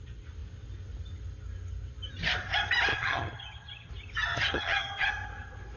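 A bird calling twice, each call about a second long and pitched, with a pause of about a second between them.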